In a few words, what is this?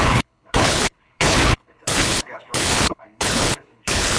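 static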